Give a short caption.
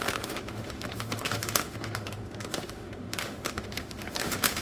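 Plastic snack bag crinkling and crackling in irregular bursts as it is handled and torn open by hand.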